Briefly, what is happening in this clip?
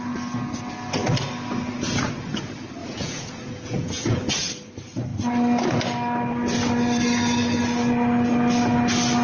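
SL-480DH servomotor-driven surprise egg making machine running.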